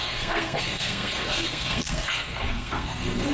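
Steady low hum inside a train car standing at a station, with a few sharp clicks, the loudest right at the end, and a short wavering pitched sound just before it.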